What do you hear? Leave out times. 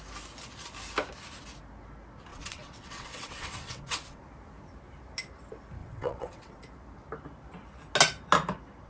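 Objects being handled: scattered light clicks and taps.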